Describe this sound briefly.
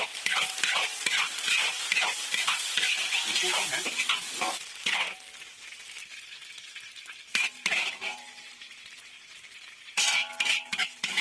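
Stir-fry in a wok: hot oil sizzling steadily while a metal spatula scrapes and clanks against the wok, tossing chicken cartilage and dried chillies.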